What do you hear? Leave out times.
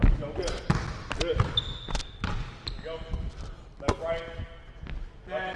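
Basketball dribbled on a hardwood gym floor: many sharp bounces scattered throughout, mixed with voices.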